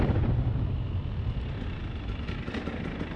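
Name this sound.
motorcycle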